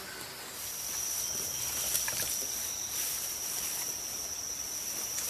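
Woodland insects giving a steady high-pitched drone that starts about half a second in, with a few light rustles and crunches of footsteps through grass and brush.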